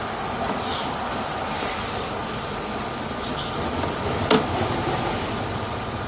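Steady machine-like hum and hiss, with one sharp click just before four and a half seconds in.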